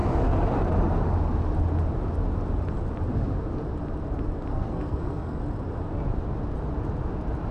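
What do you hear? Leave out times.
City road traffic heard from a bicycle: a steady road hum.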